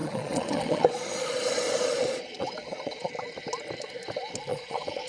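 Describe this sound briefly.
Scuba diver breathing through a regulator underwater.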